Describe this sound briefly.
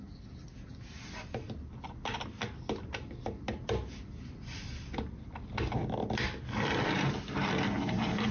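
Small plastic toys handled on a tabletop: a toy ice cream cart pushed across the surface in several rubbing, scraping stretches, with scattered clicks and taps as plastic figures are set down.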